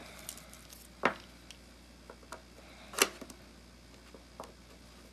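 Two sharp taps about two seconds apart, with a few fainter ticks, as a small screwdriver and an iPhone 6s screen assembly are handled on a wooden table.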